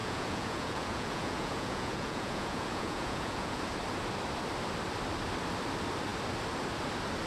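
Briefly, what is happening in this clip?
Glacial meltwater torrent rushing through a rocky bed: a steady, loud, unbroken noise of white water.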